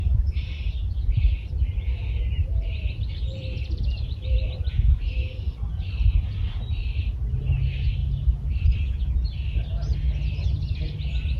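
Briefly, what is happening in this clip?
Birds chirping and chattering continuously outdoors over a low, uneven rumble.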